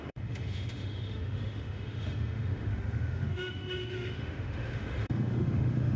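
Traffic heard from inside a moving taxi: a steady low engine and road rumble, with vehicle horns honking twice, about half a second in and again around three and a half seconds in.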